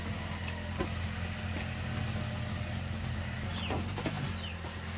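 A steady low mechanical hum, like an engine running, with a few short, high, falling chirps from about four seconds in.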